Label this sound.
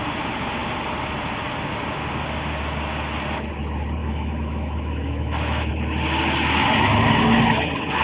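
fire truck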